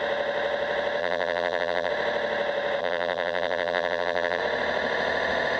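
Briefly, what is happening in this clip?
Radio-controlled Liebherr 741 model bulldozer driving, a steady mechanical whine from its drive.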